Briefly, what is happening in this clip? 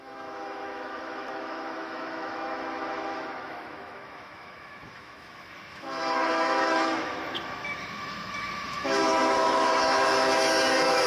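CSX freight locomotive's multi-chime air horn sounding for a grade crossing.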